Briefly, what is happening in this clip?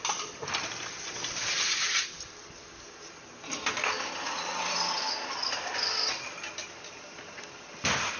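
Glass bottles clinking against each other and against steel as they are handled and labeled on a bottling line, with irregular clicks and knocks. Three short hissing bursts come and go, and two sharp knocks stand out.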